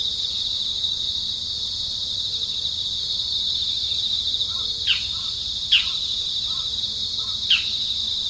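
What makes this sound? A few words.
bird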